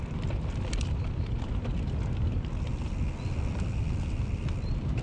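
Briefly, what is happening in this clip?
Wind buffeting an action camera's microphone while riding a mountain bike on a rough trail: a steady low rumble with tyre noise and many small rattles and clicks from the bike.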